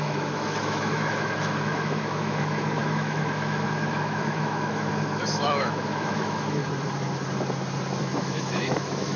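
Outboard motor of a Majek Redfish Line skiff running steadily as the boat moves through ankle-deep marsh water. Its note drops slightly about six and a half seconds in.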